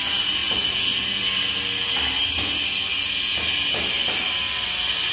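A power tool running steadily with a high-pitched whine and hiss, with a few faint knocks.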